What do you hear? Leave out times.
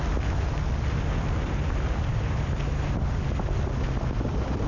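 Yamaha FJR1300 sport-touring motorcycle riding at road speed: steady wind rush and road noise over the camera, with the engine droning underneath.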